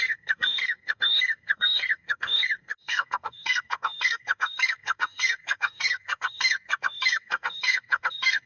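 Grey francolin (teetar) calling: a loud, shrill 'tee-tar' phrase repeated over and over at about two phrases a second, stopping abruptly at the end.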